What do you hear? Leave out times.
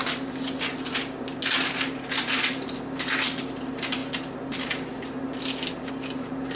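Kitchen utensils and dishes clinking and knocking: a string of irregular taps and clatters, busier at times, over a steady low hum.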